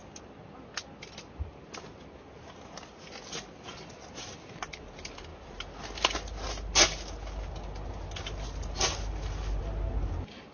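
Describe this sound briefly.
Snap buttons on a fabric cover being pressed shut one after another: a series of sharp clicks with fabric handling.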